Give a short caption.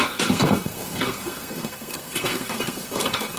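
Screwdriver fastening the faceplate screw of an in-wall fan heater, the tool's metal shaft clicking and scraping against the metal grille louvres in quick irregular clinks.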